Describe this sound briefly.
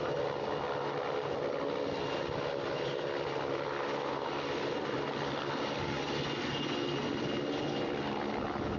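A PZL W-3A Sokol helicopter in flight: its twin turboshaft engines and four-blade main rotor run steadily and loudly, with a thin, high turbine whine held throughout.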